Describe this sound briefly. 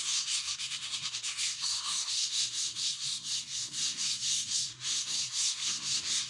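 Hand sanding a long bullnosed block with sandpaper.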